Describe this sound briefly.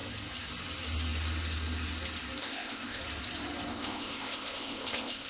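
Water spraying steadily from a garden hose onto a tractor's body and tyres as it is washed down.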